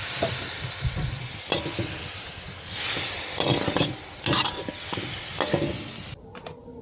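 Food sizzling as it fries in a pan, stirred with a spoon that knocks and scrapes sharply against the pan four or five times. The sizzle cuts off suddenly about six seconds in.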